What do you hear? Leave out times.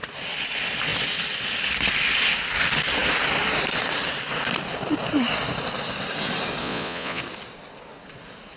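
Skis carving through turns on groomed snow as a racer passes the gates.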